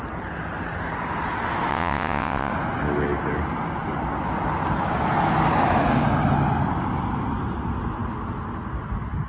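A car passing by on the street, its tyre and engine noise swelling to a peak about five and a half to six and a half seconds in, then fading away.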